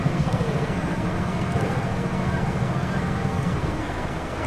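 Steady low rumble of street traffic, easing off a little near the end, with a few short clicks near the start.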